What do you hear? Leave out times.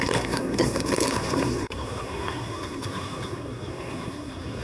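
Clear plastic tackle box of soft-plastic lures being handled: a string of sharp plastic clicks and knocks with rustling and scraping as it is shut and packed into a bag.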